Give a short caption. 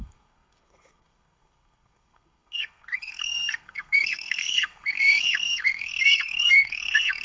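Penguin calls: a fast chattering run of squawks.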